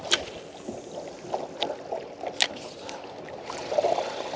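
Small waves lapping against a skiff's hull, with a few sharp clicks as the spinning rod, reel and jig are handled.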